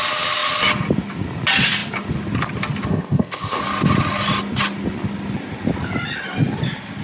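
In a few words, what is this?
impact wrench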